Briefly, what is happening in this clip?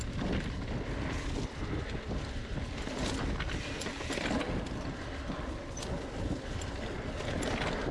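Wind rushing over the microphone of a mountain bike being ridden fast on a dirt trail, with frequent rattles and knocks from the bike over rough ground.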